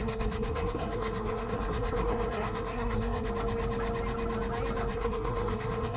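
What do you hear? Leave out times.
A small machine running steadily.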